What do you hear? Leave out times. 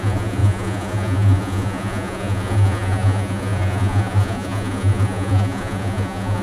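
Steady low machine hum in a bakery workroom.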